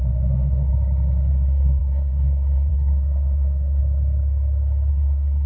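Heavy military truck engine of an S-400 missile launcher running steadily, a deep, even low rumble.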